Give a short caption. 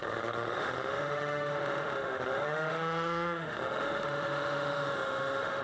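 A 45 hp two-stroke boat engine running hard at a steady high pitch. The pitch dips briefly and climbs back several times.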